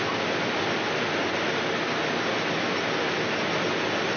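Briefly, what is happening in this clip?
Steady background noise, an even hiss at a moderate level.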